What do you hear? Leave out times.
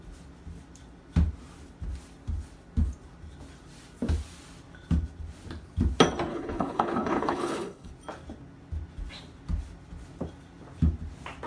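Wooden rolling pin working pizza dough on a floured countertop.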